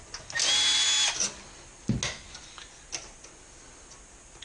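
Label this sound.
cordless drill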